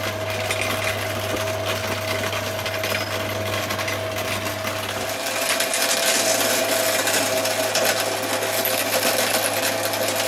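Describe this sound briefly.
A twin-shaft shredder running steadily as it chews through soft Kinetic Sand: an even mechanical whirr of its motor and cutter shafts, with a low hum.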